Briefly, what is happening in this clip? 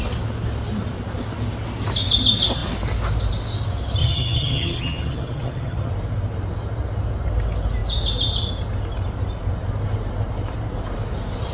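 Outdoor ambience of birds chirping and twittering.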